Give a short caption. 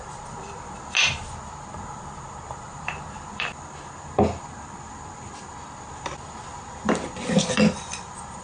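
Wooden marble run pieces (round pillars and coated track sections) knocking and clacking against each other and the table as they are handled. The knocks are irregular.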